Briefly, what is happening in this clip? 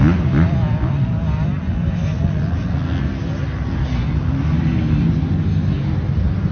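Motocross dirt bike engines on the track, revving up and falling away over and over as the riders accelerate and shift.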